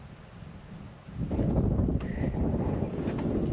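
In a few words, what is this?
lake ice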